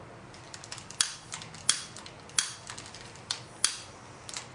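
Trigger of a long-nosed butane utility lighter being clicked again and again, a series of sharp clicks about one or two a second.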